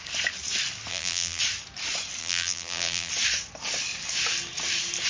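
Dried red chillies, coriander seeds and cumin rattling and scraping in a dry aluminium kadai, stirred with a wooden spatula at about two strokes a second: spices being dry-roasted for a masala.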